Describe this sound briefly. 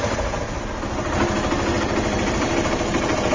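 Honda Stunner motorcycle's single-cylinder engine running steadily, played so its current condition can be heard.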